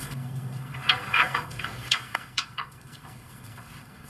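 Clicks and rubbing of a gloved hand handling parts on a scooter engine next to its air-cleaner cover. A cluster of small clicks comes about half a second in, then a few single sharp clicks. A low hum underneath fades out early.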